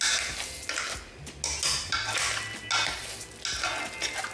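Wire potato masher working boiled potatoes in a metal pot: a string of short, irregular squishing strokes, roughly two a second.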